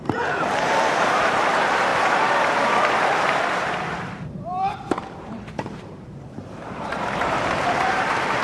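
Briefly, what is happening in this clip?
Tennis crowd applauding and cheering in four long bursts after points, the first with shouts from the stands. In the quieter gaps between, sharp pops of a tennis ball struck by racquets and bouncing on the grass court during rallies.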